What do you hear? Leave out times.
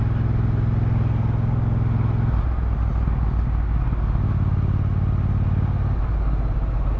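Yamaha MT-07's parallel-twin engine running on the move.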